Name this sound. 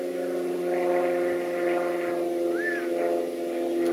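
engine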